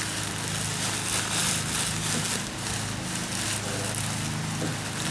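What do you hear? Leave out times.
Crushed malted grain poured from a plastic bag into a cooler mash tun, the bag crinkling, over a steady low mechanical hum.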